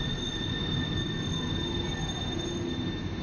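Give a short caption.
AnsaldoBreda–Hitachi MAAB Series 5500 metro train pulling into the platform and braking to a stop. Its running noise fades and a whine falls in pitch as it slows.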